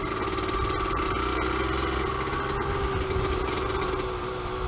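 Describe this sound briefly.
Yamaha DT125LC's liquid-cooled 125 cc two-stroke single engine running under way, its pitch rising and falling as the throttle is opened and closed, over a steady low rumble.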